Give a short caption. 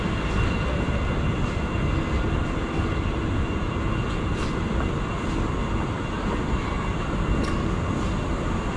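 Steady city street ambience: a continuous low rumble with a few faint steady tones above it.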